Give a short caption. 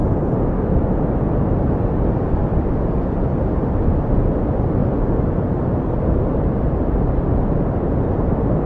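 Strong storm wind rushing over the microphone.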